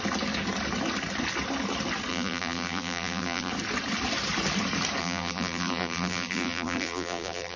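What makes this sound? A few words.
bathtub faucet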